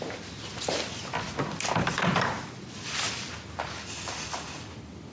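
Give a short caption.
Several knocks and thuds in a room.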